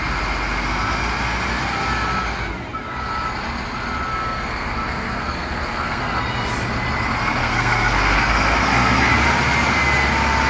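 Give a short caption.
SHANTUI L55-B5 wheel loader's diesel engine running as the machine is driven, its note rising and falling.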